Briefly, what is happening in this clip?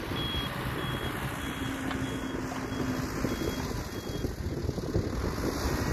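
Mecalac 12 MXT wheeled excavator running and driving, its diesel engine rumbling steadily.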